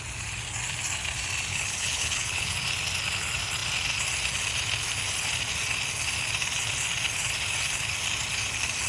inside the park, various watering installations nearby, some of them sort of disfunctional, but running...
(Sony PCM D50 internal mics)